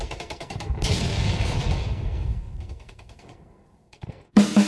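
Rapid machine-gun fire over a deep rumbling blast. It fades away over a couple of seconds. Near the end a drum beat starts.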